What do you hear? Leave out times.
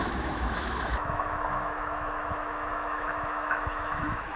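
Water splashing and lapping in an indoor swimming pool.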